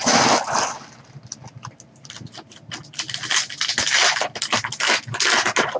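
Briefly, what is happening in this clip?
Trading cards being handled and flipped through, a run of short papery slides and flicks of card stock against card stock.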